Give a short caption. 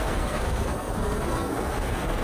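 Small wind-driven lake waves breaking one after another on a sandy shore.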